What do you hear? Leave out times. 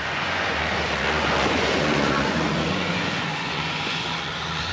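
Orange Land Rover Defender driving past through snow.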